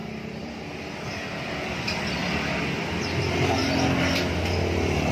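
A motor vehicle's engine running close by, growing louder over the last two or three seconds with a slight rise in pitch, as in passing traffic.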